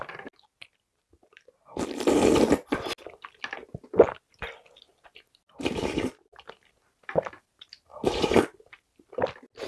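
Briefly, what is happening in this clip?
Slurping spicy noodle soup, broth and noodles, from a ladle-spoon, with chewing in between.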